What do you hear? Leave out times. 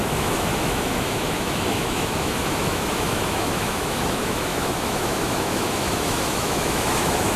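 Rough ocean surf breaking on a sand beach.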